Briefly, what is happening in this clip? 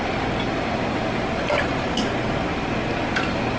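Sparse light clicks and ticks of kitchen things being handled, over a steady low hiss.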